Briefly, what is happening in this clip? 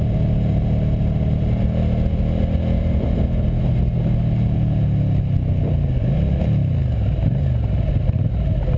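Motorcycle engine running under way, picked up by a camera mounted on the bike.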